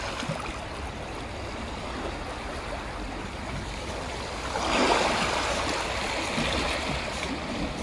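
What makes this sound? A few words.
sea waves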